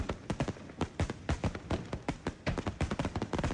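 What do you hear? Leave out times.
Starmine fireworks barrage.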